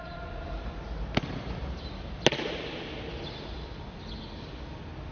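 The echo of a shout dies away in a large hall, then boots strike a hard tiled floor as a marcher walks off: two sharp heel strikes about a second apart, over a steady low rumble.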